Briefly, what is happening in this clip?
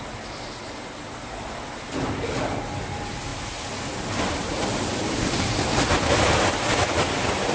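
Wesumat Soft Wash rollover car wash running: the rotating brush swishes over the car amid water spray and the machine's motors.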